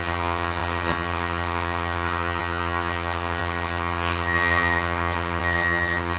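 Tractor engine running steadily, with three short reversing beeps about a second apart in the second half, the alarm of a vehicle backing up.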